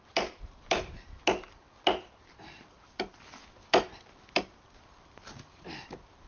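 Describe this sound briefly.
Cold Steel Trail Hawk tomahawk chopping into a hard, seasoned elm log.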